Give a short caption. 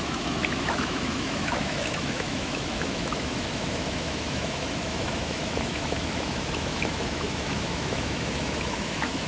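A Jackapoo puppy splashing as it wades through shallow stream water.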